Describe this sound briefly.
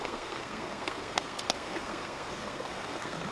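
Steady rush of a shallow rocky stream.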